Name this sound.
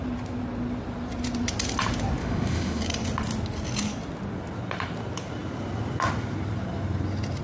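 slate scraping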